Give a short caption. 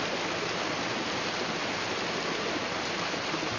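Steady, even rush of water.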